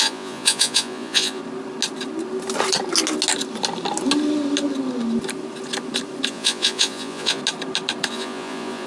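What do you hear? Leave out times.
Kitchen knife chopping shiitake mushrooms on a wooden cutting board, in quick runs of crisp taps, over a steady low hum.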